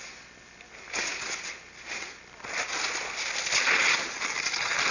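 Snowboard sliding and scraping over crusty snow on a downhill run. A rough, crunching hiss swells about a second in and stays loud, surging as the board cuts across the slope.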